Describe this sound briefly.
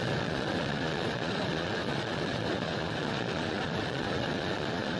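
Muddy floodwater of a river in flash flood rushing past as a steady, unbroken torrent.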